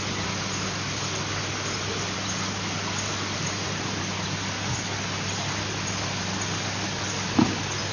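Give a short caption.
Steady hiss of background noise under a low hum.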